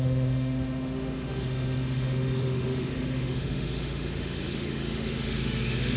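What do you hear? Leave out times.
Wright Stander stand-on commercial mower's engine running steadily under load while cutting grass, growing louder as it passes close by mid-way and easing off as it moves away.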